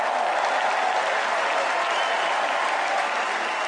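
Large convention-hall crowd applauding steadily, tapering slightly near the end.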